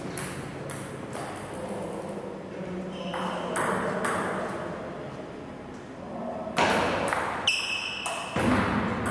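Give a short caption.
Table tennis ball striking the table and rackets: repeated sharp ringing clicks, in runs of rally play.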